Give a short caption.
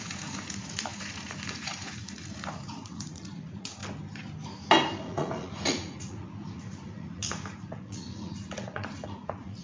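A nonstick frying pan and a spoon knock and scrape as a thin risol skin is turned out onto a plastic plate. Scattered clicks come throughout.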